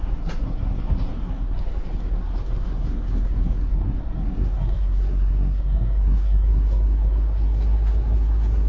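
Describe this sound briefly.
Route bus heard from inside the passenger cabin while moving: a steady heavy low rumble of engine and road noise. A drive whine slowly rises and falls in pitch as the bus speeds up and slows.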